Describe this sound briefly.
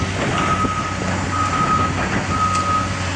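Cat wheel loader's diesel engine running.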